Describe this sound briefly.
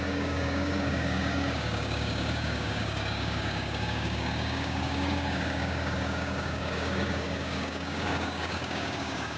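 Sonalika tractor's diesel engine running steadily under load, pulling a rotary tiller through a flooded paddy field and churning mud and water.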